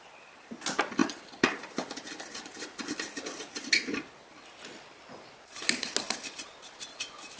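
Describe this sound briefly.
Hand work on metal parts: scattered clinks, taps and scrapes.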